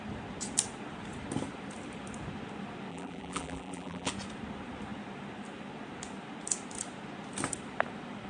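Scattered small clicks and taps from batteries and a plastic utility knife being handled as the batteries are freed from their packaging, over a steady faint background hiss.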